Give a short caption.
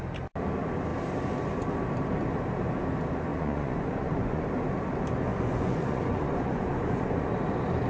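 Car driving along a road, heard from inside the cabin: a steady engine hum and tyre noise, changing abruptly a few times. A run of quick, light, evenly spaced ticks comes in the later part.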